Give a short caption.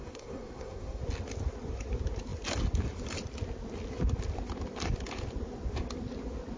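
Honeybees buzzing in a steady hum around the hive.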